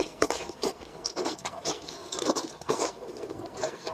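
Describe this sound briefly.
Close-miked eating sounds: wet chewing and lip-smacking on saucy meat on the bone, coming as irregular short smacks.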